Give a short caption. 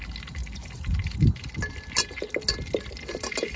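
Food frying in oil in a metal pot over a wood fire, sizzling steadily while a metal ladle stirs and scrapes the pot.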